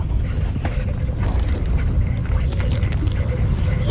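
Water sounds with a steady low wind rumble on the microphone.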